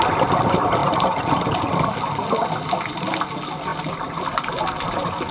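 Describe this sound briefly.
Muffled underwater sound through a camera's waterproof housing: a steady crackling hiss with slow swells of bubbling from scuba divers' exhaled breath.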